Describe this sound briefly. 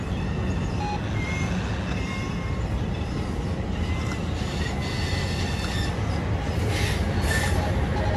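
Train rolling past on the mainline: a steady low rumble of wheels on rail that grows slowly louder, with short high wheel squeals coming and going.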